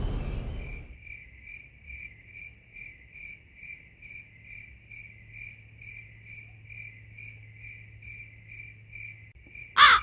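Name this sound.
insect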